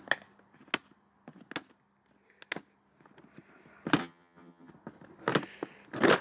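Snap-clip latches on the lid of a Sistema plastic storage box being unclipped and the lid worked loose: a series of sharp, irregular plastic clicks and knocks, the loudest and longest about five and a half seconds in.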